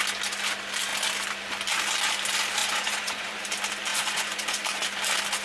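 Plastic mailing bag crinkling and rustling as it is handled and cut open with scissors, full of crackles and sharp ticks.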